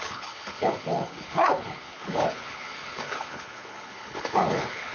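Large dog barking at an upright vacuum cleaner in short separate barks, about five of them, the loudest about one and a half seconds in.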